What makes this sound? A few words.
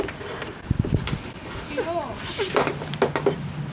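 hockey puck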